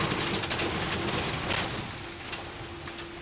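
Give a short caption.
A road vehicle driving on a wet road, heard from on board: a steady hiss of tyres on wet asphalt over the engine's drone, with a faint steady whine that comes and goes.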